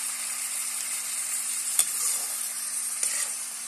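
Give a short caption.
Chopped onion and tomato masala sizzling in hot oil in a metal wok (kadhai), a steady frying hiss.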